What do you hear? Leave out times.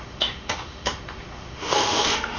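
A person eating ramyeon noodles: a few short sharp clicks of chopsticks against a plastic bowl and of the mouth.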